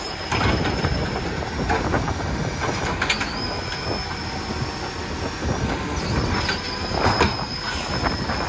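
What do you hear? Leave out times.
Automated side-loader recycling truck working a row of wheelie bins: the engine runs while the arm grabs, lifts and tips the bins, and the load of recyclables crashes into the hopper.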